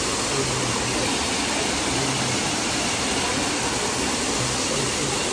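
Steady rush of a waterfall.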